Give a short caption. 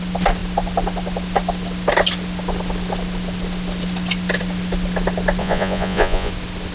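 Small screwdriver turning the mounting-ring screws of an electric guitar's humbucker pickup: two runs of fast little clicks and squeaks as the screws back out, with a few sharper taps, over a steady low hum.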